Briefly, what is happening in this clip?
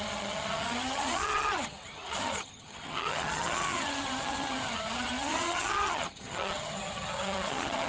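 FPV quadcopter's brushless motors and propellers whining, the pitch rising and falling as the throttle changes.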